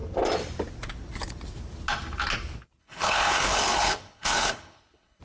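Cordless electric impact driver with a 13 mm socket running a flange bolt through a bracket into a steel truck frame: a steady burst of about a second, then a short second burst. Before it come a few light metal clicks.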